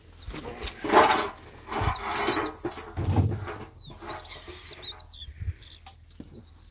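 Livestock bleating, two calls of about a second each in the first half, with small birds chirping high and briefly throughout.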